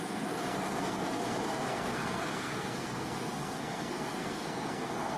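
Hot steel rebar melting a hole through the wall of a plastic jug, with a steady hissing noise that swells as the rod goes in and eases near the end.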